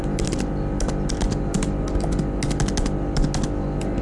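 Computer keyboard typing, faint: irregular key clicks, several a second, over a low steady hum.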